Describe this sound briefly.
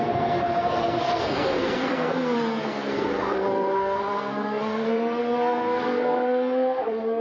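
2019 Formula 1 car's 1.6-litre turbocharged V6 hybrid engine running hard. Its pitch drops steeply as the car slows into a corner.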